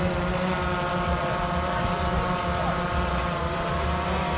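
Quadcopter drone hovering close by, its propellers giving a steady multi-tone whine, with wind rumbling on the microphone.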